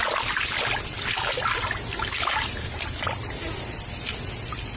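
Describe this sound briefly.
Hands splashing and sloshing in shallow muddy water while groping for fish.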